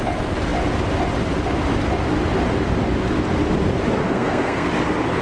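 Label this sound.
train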